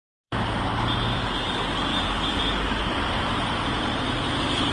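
Steady road traffic noise with a low engine hum, starting suddenly about half a second in.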